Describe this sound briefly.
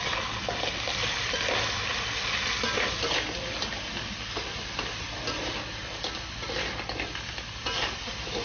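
Mud crab pieces sizzling in a steel wok while a metal ladle stirs and tosses them, with irregular clinks and scrapes of ladle on pan.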